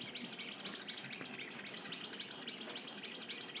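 Toy ball squeezed so that it chirps: a rapid, even run of high chirps, about six a second.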